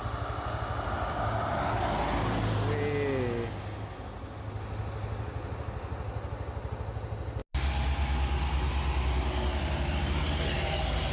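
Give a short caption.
Road traffic passing on a highway, with heavy engines running.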